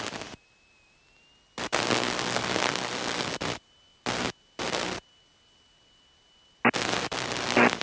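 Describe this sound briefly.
Light aircraft's radio/intercom audio feed cutting in and out.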